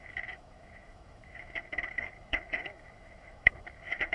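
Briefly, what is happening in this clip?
Underwater sound of a stream heard through a GoPro's waterproof housing.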